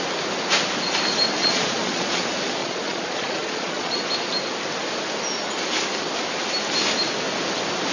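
Dry grass and straw rustling and crackling in short bursts as bundles are pressed into a thatched roof, over a steady outdoor hiss. A bird chirps faintly a few times.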